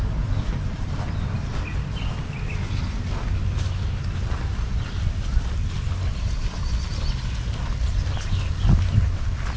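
Wind buffeting the camera microphone as a steady low rumble, with a few faint bird chirps above it.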